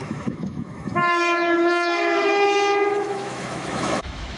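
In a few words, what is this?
train horn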